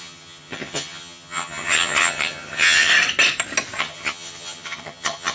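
Metal clicks and clinks from a socket wrench on a front-wheel-drive car's 32 mm axle nut, in an irregular run that is densest about two to three and a half seconds in.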